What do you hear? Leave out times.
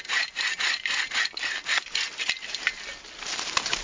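Hand saw cutting through a dead wooden log.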